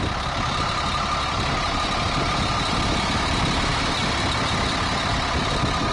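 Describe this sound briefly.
Cummins M11 inline-six turbo diesel of a 1996 International 8100 truck idling steadily.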